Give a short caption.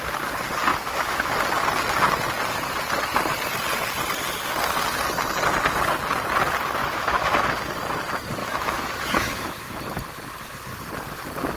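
Steady rush of wind over the microphone and road noise from a moving motorcycle.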